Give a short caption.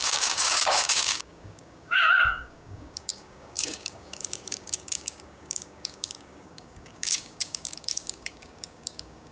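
Paper and foil wrapping crinkling and tearing as a block of butter is unwrapped, sliced and interleaved with paper separators, with many small taps and clicks on the countertop.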